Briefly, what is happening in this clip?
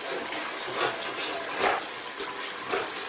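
Grated carrot halwa mixture simmering in liquid in a steel wok on a gas burner, a steady bubbling hiss.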